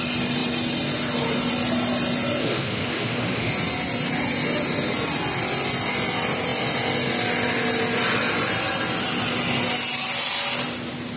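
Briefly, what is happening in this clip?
Factory machinery running.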